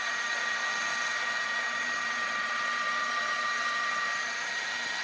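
Electric heat gun (paint stripper gun) blowing hot air steadily, a rush of air with a steady whine over it, while it heats a PC board to melt the solder so the components come loose. One strand of the whine drops out near the end.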